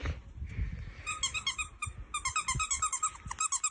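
Puppy giving a rapid run of short, high-pitched squealing whines and yips while being wrestled in play, starting about a second in and growing louder near the end. Low knocks from the phone being handled come first.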